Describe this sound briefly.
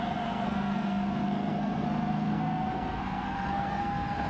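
Racing kart engine running continuously, its pitch falling and rising slowly as the kart slows and speeds up through corners.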